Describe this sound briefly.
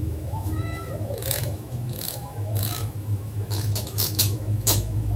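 Green plastic comb's teeth scratching against a microphone head: a steady run of irregular dry clicks and scrapes over a steady low hum.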